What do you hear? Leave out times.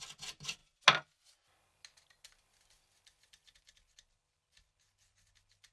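Small wire brush scrubbing a wet, rusty key.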